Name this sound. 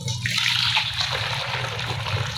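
liquid pouring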